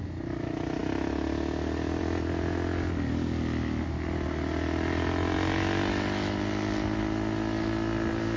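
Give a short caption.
Dirt bike engines revving, their pitch climbing and dropping over and over as the throttle is worked.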